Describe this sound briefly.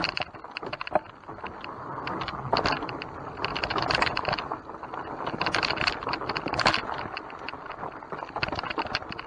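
Mountain bike being ridden over a rough dirt trail: tyre noise with irregular metallic rattling and clattering from the bike, in louder bursts over bumps.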